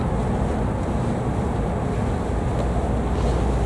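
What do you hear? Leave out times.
Passenger-cabin noise of an N700-series Shinkansen running on elevated track: a steady low rumble.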